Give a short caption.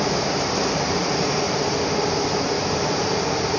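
MTR M-Train electric metro car running through a tunnel, heard from inside the car: a steady rumble of wheels on rail with a humming traction motor.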